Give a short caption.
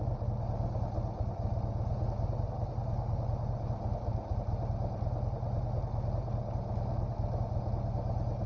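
Motorcycle engine idling steadily.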